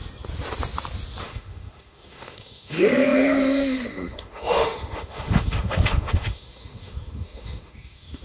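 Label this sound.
dog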